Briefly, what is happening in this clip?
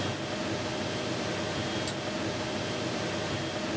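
Steady hum and hiss of a space station's cabin ventilation fans and equipment.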